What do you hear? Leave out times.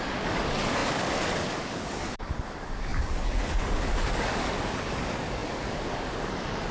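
Atlantic Ocean surf lapping and washing on a beach.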